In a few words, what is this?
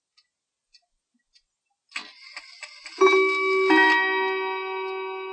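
chime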